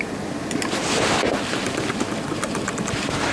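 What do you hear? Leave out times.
Scattered light clicks and taps of laptop keys being pressed over quiet room noise.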